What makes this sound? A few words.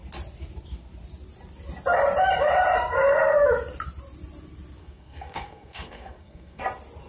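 rooster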